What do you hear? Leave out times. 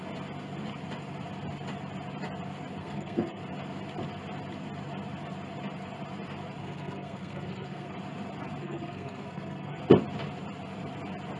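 Steady low hum of the workshop.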